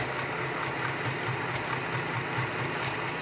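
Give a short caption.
Easymaxx compact electric sewing machine starting up and stitching through denim at a steady speed, its needle mechanism beating fast and evenly.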